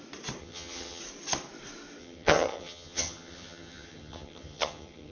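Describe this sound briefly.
Wide filling blade spreading Easifill filler over scrim tape on a plaster ceiling: irregular scrapes and light taps of the blade against the ceiling.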